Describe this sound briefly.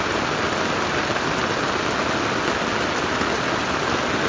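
Rain falling on a tent fly, heard from inside the tent.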